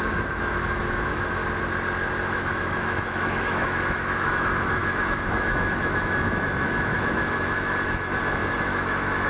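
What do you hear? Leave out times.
Motorcycle engine running steadily at cruising speed, heard from a helmet-mounted camera, with a constant hum and low road and wind rumble.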